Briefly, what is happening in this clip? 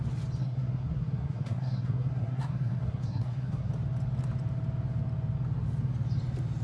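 Small clicks and rustles of hands fitting a fabric cover over a master cylinder reservoir cap, over a steady low hum.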